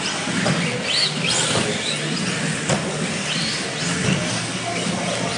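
Electric 1/10-scale 4WD RC buggy (Losi XXX-4) driving on a carpet track, its motor giving short rising whines as it accelerates over the tyre and track noise. There are two sharp knocks of the buggy striking the track over the ramps, about three seconds in and again a second and a half later.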